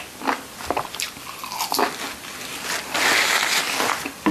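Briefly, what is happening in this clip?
Close-up chewing of crunchy pork ear and lettuce: a run of short, crisp crunches.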